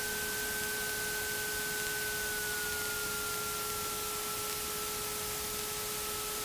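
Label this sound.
intercom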